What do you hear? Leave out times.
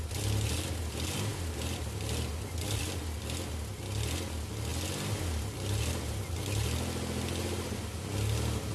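1998 Dodge Dakota engine running with its serpentine belt and accessory pulleys turning, freshly fitted with a new water pump and being run to check that the belt runs true.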